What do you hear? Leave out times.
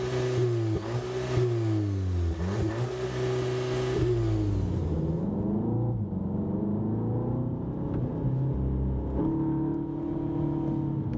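Audi A1 40 TFSI's 2.0 TFSI turbocharged four-cylinder engine revving and accelerating, its pitch climbing and dropping again at several gear changes.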